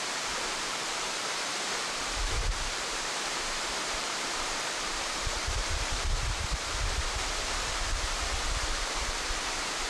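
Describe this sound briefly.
Waterfall pouring down a rock face into a pool: a steady hiss of falling water.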